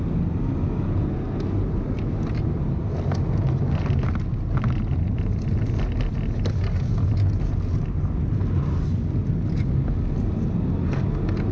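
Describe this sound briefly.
BMW 118d's four-cylinder turbodiesel engine running under way, with tyre and road noise, heard from inside the cabin. The sound is steady.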